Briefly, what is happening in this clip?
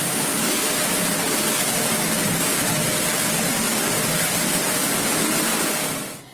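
Pressure washer jet spraying alloy wheels and tyres.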